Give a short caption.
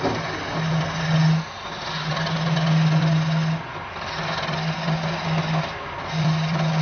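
Wood lathe turning a wooden spindle while a hand-held chisel cuts into it.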